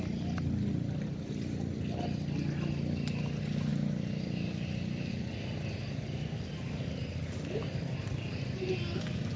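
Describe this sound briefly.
An engine running steadily, a continuous low drone that holds the same level throughout.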